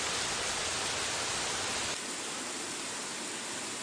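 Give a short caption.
Heavy rain mixed with hail pouring down in a hailstorm, a steady hiss.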